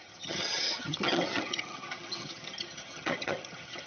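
Eating at a cast-iron cauldron-lid griddle: scattered clicks and clatters of metal chopsticks and tongs against the lid and dishes, the loudest about a second in and a sharp knock about three seconds in.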